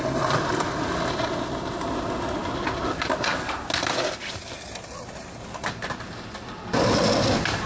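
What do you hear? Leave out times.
Skateboard wheels rolling on pavement.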